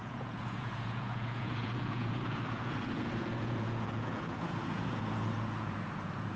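A vehicle passing by: a broad rushing noise that swells to its loudest about one and a half to two and a half seconds in and then fades, over a steady low hum.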